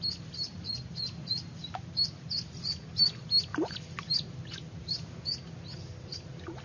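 A duckling tethered on a fishing line as live bait, peeping repeatedly with short high chirps at about three a second.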